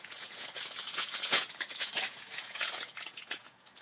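Packaging being crinkled and torn open by hand: an irregular run of rustles and crackles.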